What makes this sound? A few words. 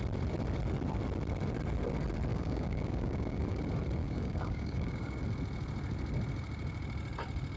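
motorcycle engine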